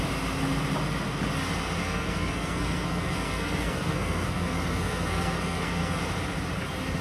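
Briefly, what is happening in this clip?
Diesel engines of two tracked excavators, a Daewoo 255LC and a Komatsu PC290, running under load while digging: a steady low drone whose pitch rises and falls a little as the hydraulics work.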